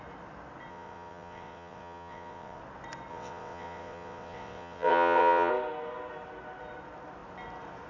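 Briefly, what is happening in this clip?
Canadian Pacific Holiday Train locomotive passing.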